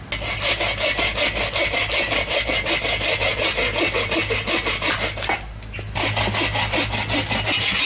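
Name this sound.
saw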